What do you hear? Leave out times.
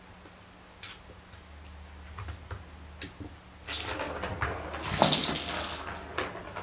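Plastic ball-track cat toy being batted by a kitten: scattered light clicks and knocks.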